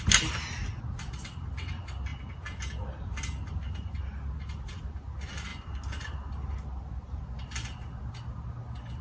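One loud thump of a person landing on a trampoline about half a second in, then faint scattered clicks and creaks from the trampoline's springs and frame as she shifts about on the mat.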